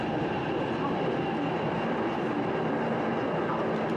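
Chongqing metro train heard from inside a crowded carriage: the steady running noise of the moving train, with a few faint high whining tones over it.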